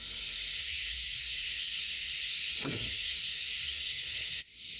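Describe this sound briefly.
A huge flock of red-billed quelea chattering: a dense, even wash of high chirping with no single call standing out.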